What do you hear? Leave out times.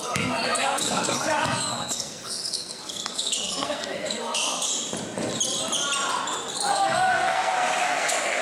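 Basketball bouncing on a hardwood gym floor during play, with voices calling out through much of it, echoing in a large hall.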